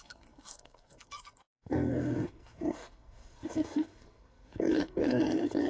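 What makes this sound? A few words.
rat, pig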